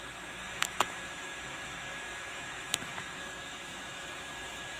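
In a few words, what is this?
background hum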